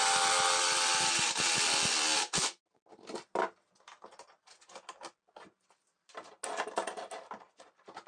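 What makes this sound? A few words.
cordless drill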